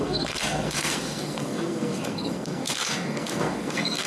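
Press photographers' camera shutters clicking in short separate bursts, a couple in the first second and a quick cluster about three seconds in, with short high beeps before some of the clicks.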